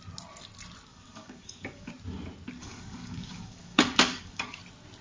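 Light clinks and scrapes of a spoon against steel kitchenware as broken cashew pieces are put into a small pan of ghee, with two sharp clicks about four seconds in.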